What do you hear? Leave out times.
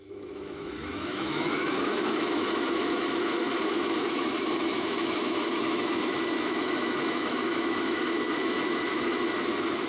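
Kenwood Chef stand mixer's 1400 W motor whirring with the balloon whisk spinning in an empty steel bowl as the speed dial is turned.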